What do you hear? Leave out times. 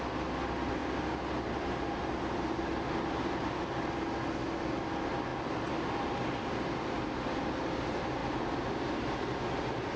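Boeing 787-8 airliner giving off a loud, steady jet whine and rumble with a few held tones while it is pushed back from the gate by a tug.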